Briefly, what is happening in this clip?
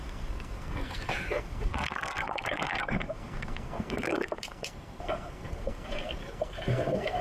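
Swimming-pool water splashing and sloshing around a waterproof camera as it dips under and comes back up, with muffled bubbling while it is underwater.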